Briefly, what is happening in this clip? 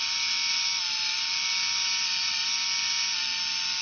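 Open-frame electric motor of a 1950s Gilbert HO-scale ALCO DL600 diesel locomotive running on bench power, turning its worm and nylon gears with a steady whine.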